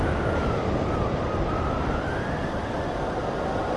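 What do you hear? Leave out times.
Airflow rushing over a hang glider in flight, buffeting the wing-mounted microphone, with a high whistle that slowly rises and falls in pitch.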